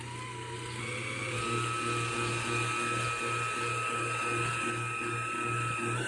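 Electric tilt-head stand mixer running, its beater whipping cheesecake batter in a stainless steel bowl. A steady motor whine rises in pitch about half a second in and then holds, over a low rhythmic pulse about twice a second.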